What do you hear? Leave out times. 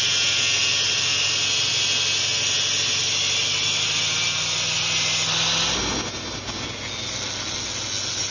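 Angle grinder with a thin cutoff wheel running steadily while cutting through a plastic wall switch plate.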